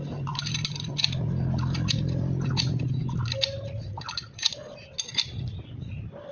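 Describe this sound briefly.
Metal clicks and clinks of a screw-type G-clamp being wound in against a brake caliper to push its piston back, over a low steady hum.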